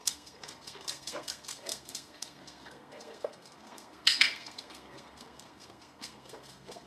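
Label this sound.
clicker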